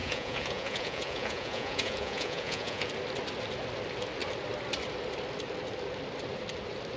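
Stadium crowd applauding: a steady wash of clapping, with a few sharper claps close by standing out.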